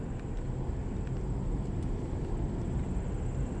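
Car driving slowly along a gravel road, heard from inside the cabin: a steady low rumble of tyres and engine.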